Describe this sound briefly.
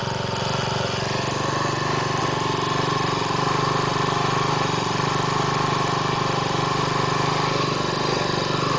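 Pocketbike's 90cc four-stroke single-cylinder engine running on its stand, its speed shifting up and down a few times. This is its test run after a piston seizure.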